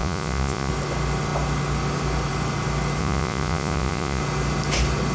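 Steady low background hum with a faint noise haze, and one short click about four and a half seconds in.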